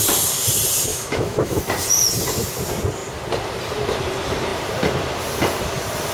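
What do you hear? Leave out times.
High Speed Train coaches rolling slowly past as the train slows.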